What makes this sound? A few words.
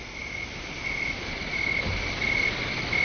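cricket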